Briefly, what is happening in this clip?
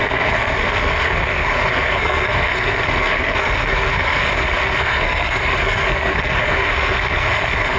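Motorcycle engine running at a steady highway cruise, with wind rushing over the bike-mounted camera's microphone. The sound holds steady with no change in engine speed.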